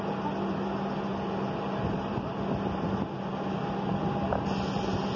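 Subway train running with steady noise and a constant low hum; a higher hiss comes in near the end.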